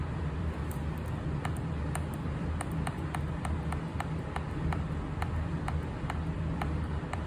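Buttons on a Daikin wired air-conditioner remote controller clicking as they are pressed repeatedly to scroll through its menu. From about one and a half seconds in there is a quick, uneven run of some two dozen sharp clicks, three to five a second, over a steady low rumble.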